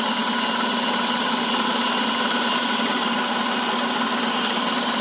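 Vertical milling machine running under power feed, its end mill cutting a slot in a metal bar. It makes a steady, even drone that holds one pitch throughout.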